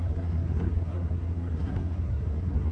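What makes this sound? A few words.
vehicle interior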